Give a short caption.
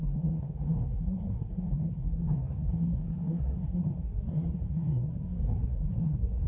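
Wind buffeting the microphone of a camera on a moving road bike, a steady deep rumble, with a few faint clicks over it.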